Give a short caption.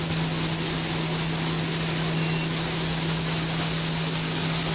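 Engine of a wakeboard tow boat running at a steady pitch under the loud rush of its churning wake and wind on the microphone.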